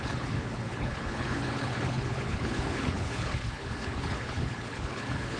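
Wind buffeting the microphone and water rushing past the stern of a sailing catamaran under way, with a steady low drone underneath.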